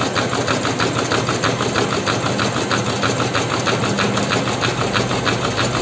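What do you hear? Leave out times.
Usha 550E computerized embroidery machine running steadily, its needle stitching in a fast, even rhythm over a low steady hum.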